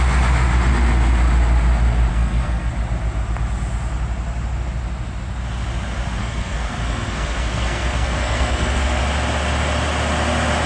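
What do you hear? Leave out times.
Heavy diesel trucks passing close by one after another, their engines running under load.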